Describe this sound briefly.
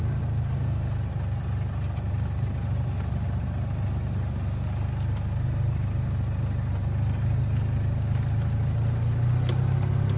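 Small utility-vehicle engine running steadily at low speed while driving, a low even drone.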